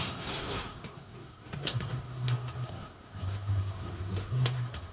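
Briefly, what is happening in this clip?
Light, irregular metal clicks and ticks as hands handle and fit a motorcycle's folding footpeg and gear shift lever.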